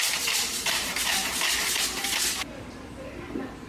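Pepper mill twisted by hand over a cooking pot, grinding in a quick run of gritty strokes, about six a second, that stops about two and a half seconds in.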